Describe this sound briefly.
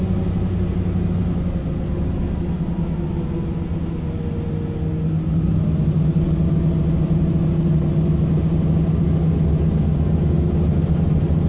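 Mercedes-Benz Citaro O530 LE bus's 12-litre OM457 hLA diesel engine running as the bus drives, heard inside the passenger cabin.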